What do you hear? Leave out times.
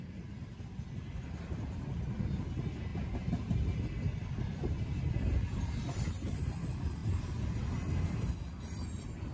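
A train passing close by at speed, its wheels and cars rumbling and clattering on the rails.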